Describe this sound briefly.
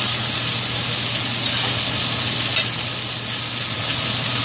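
French toast and sausages sizzling on a flat-top griddle, with a metal spatula scraping and knocking on the griddle plate.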